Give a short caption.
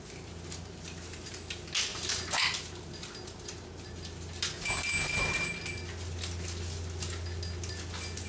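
Scattered knocks, clicks and rattles of hanging plastic and wooden parrot toys as a parrot climbs through an indoor play gym.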